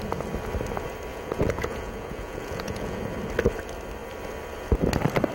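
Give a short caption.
Underwater sound picked up by a submerged camera: a steady muffled rush of water with scattered sharp pops and clicks.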